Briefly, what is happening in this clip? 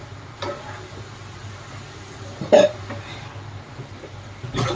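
Sev deep-frying in hot oil in a kadai with a faint sizzle.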